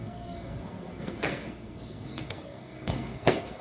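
BMX bike rolling over pavement, then a few sharp knocks and a clatter about three seconds in as the bike comes down in a trick attempt.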